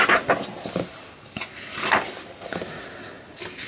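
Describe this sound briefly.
Paper rustling as the pages of a softcover workbook are turned and pressed flat by hand, in about five short rustles.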